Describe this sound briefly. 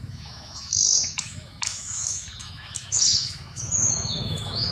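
A string of short, high-pitched chirping and squealing animal calls.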